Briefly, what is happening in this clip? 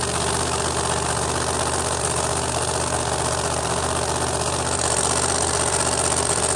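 Drag-racing Corvette's engine running steadily at the starting line.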